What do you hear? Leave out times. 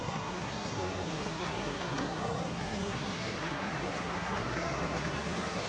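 Busy city intersection traffic: motorcycles, cars and a truck passing close by, with a steady mix of engine hum and tyre noise.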